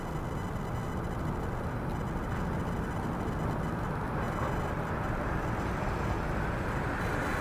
Bonis Ave, Scarborough, ON, Canada - Nightime Street
Golden Horseshoe, Ontario, Canada, September 2020